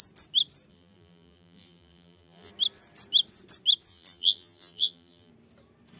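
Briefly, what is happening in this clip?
Cinereous tit (gelatik batu) singing.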